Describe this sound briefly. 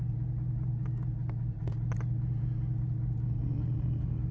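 Steady low hum of a running vehicle.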